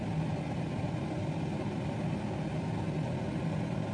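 A steady low rumble that does not change, with most of its sound deep and no separate knocks or beat.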